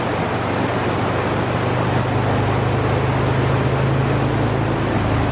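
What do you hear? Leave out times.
Kaslo River, a shallow mountain river, rushing over rocks in a steady, full roar of water.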